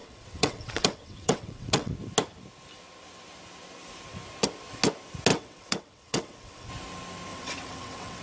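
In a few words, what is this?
hammer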